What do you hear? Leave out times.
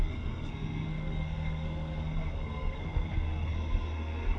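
Steady drone of a passenger ferry's engines heard from on board, a low hum with a higher whine above it, with occasional low thumps of wind on the microphone.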